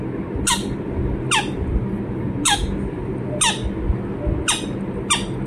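Pineapple conure, a green-cheeked conure, giving six short, sharp squawks about once a second, each sweeping quickly down in pitch.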